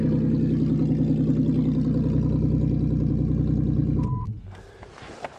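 Pontiac engine idling steadily with an even pulse after a cold start without a choke, then switched off about three and a half seconds in. A short high tone and a few light clicks and knocks follow.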